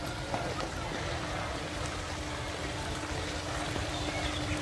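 Outdoor park ambience: a steady low rumble with a faint constant hum, and a faint bird chirp near the end.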